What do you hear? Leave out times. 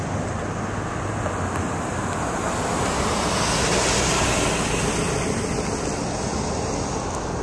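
Steady street traffic noise with a low hum, and a car passing by on the road.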